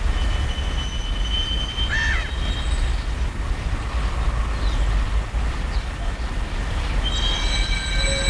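Diesel-hauled freight train of loaded stone hopper wagons passing, a heavy low rumble throughout. Wheel flanges squeal now and then, a thin squeal early and a louder, fuller squeal in the last two seconds.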